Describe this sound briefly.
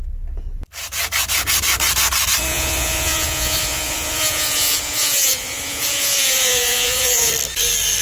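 Small rotary tool with a cutoff disc grinding a groove along a crack in a cast metal frame, ahead of welding. It runs in several separate runs, its whine rising and falling in pitch as the disc bites and eases off, and ends in a steadier rushing grind.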